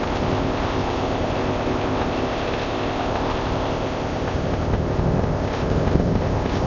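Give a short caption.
Helicopter rotor and engine noise heard from on board with the cabin door open, loud and steady.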